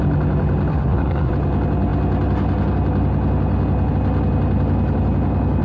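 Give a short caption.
Euro 3200 diesel-electric locomotive running steadily under way, heard from the cab: a constant engine drone.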